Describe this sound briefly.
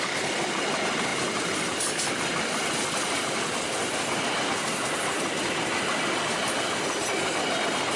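Stainless-steel passenger coaches of the Argo Dwipangga express rolling past close by: a steady loud rumble of wheels on rail, with clicks at the rail joints and a faint high wheel squeal.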